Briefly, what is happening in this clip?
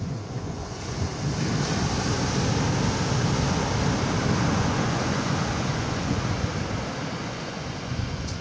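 Surf breaking and washing up a pebble beach.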